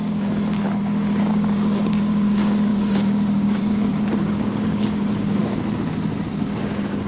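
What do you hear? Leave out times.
Snowmobile engine idling steadily with an even low hum.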